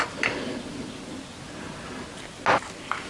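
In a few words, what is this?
hammer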